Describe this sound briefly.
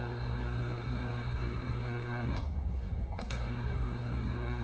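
A 10-kilovolt, 60 Hz AC high-voltage transformer buzzing with mains hum as it drives an arc through a candle flame between two electrodes.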